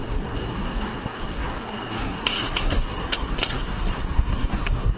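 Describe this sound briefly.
Wind buffeting the microphone, over the steady hiss of a small screw-on gas canister stove burning.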